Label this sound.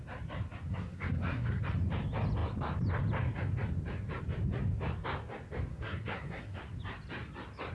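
steam locomotive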